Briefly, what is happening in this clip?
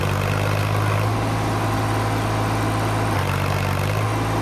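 Sonalika RX 50 tractor's diesel engine running hard, its revs stepping up and down as the rear wheels spin in deep mud.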